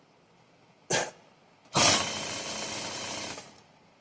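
Juki industrial lockstitch sewing machine stitching cloth: a short burst of stitching a little after one second, then a steady run of about a second and a half that starts loud and stops shortly before the end.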